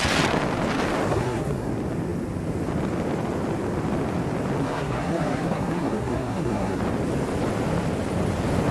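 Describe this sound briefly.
Steady rush of wind buffeting the microphone and water hissing past the hull of a moving motorboat.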